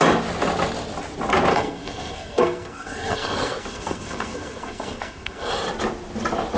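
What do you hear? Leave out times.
Polishing cloth rubbing over coffee gear, with a few short squeaks. Scattered clicks and knocks of items being handled.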